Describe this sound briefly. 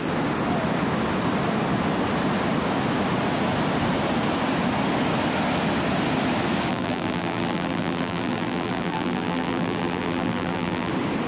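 Steady rushing of a large whitewater rapid, Bull Sluice on the Chattooga River, heard close up.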